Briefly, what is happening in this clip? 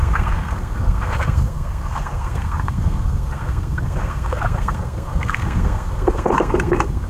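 Wind rumbling on the microphone over small waves lapping at a lake shore.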